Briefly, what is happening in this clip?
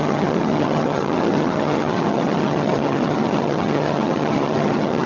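Rice mill machinery running, with a steady, even rushing noise as rice grain pours in a stream from the milling machine's outlet onto a heap.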